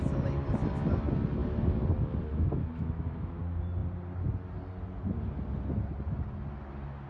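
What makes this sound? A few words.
machine hum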